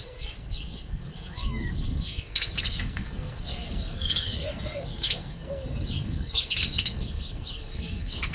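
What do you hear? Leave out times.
Great-tailed grackle calling over and over: a busy run of sharp clicks, squeaky whistles and quick rising notes, with a steady low rumble underneath.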